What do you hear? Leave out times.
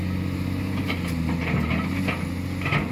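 Caterpillar 336D hydraulic excavator's diesel engine running steadily.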